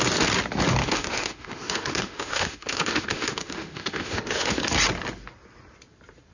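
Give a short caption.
Plastic poly mailer bag crinkling and tearing as it is cut open with scissors and pulled apart by hand.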